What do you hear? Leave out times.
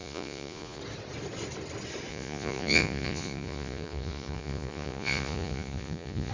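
Freight train of tank cars and covered hoppers rolling slowly past, a steady low rumble of wheels on rail.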